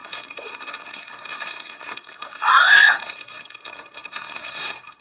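Brown paper bag crinkling and rustling as a hand rummages inside it. About two and a half seconds in, a child gives a short high-pitched squeal, the loudest sound.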